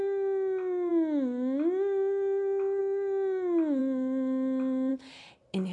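A woman humming a sliding scale on "mm". The pitch glides up, holds, dips and rises again, then slides back down and stops about four and a half seconds in. Short, quick inhales through the nose follow: stacked inhales for breath-work.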